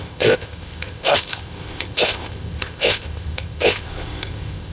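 A knife spine scrapes down a ferro rod six times, one sharp rasp a little under a second apart, throwing sparks at a wax-soaked cotton round. The round does not catch: too little cotton is exposed.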